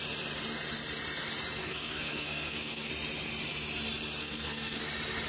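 Aerosol spray-paint can spraying: a steady, continuous hiss, unbroken all through.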